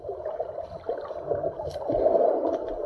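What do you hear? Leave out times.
Muffled underwater ambience through a camera's waterproof housing in shallow sea: a wavering wash of moving water, with scattered sharp clicks throughout.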